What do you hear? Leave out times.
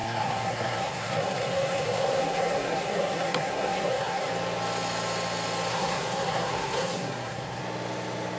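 Bobcat T190 compact track loader's diesel engine running steadily while the loader moves, with a thin high whine over the engine note.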